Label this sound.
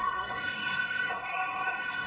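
ambulance siren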